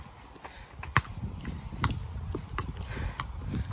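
A football being tapped and juggled with the feet on an asphalt court: about five sharp, separate ball touches, roughly one a second, over a low rumble.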